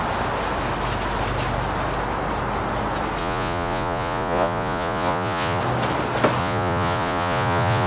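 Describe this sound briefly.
Briard puppies and an adult dog scampering about on wood shavings.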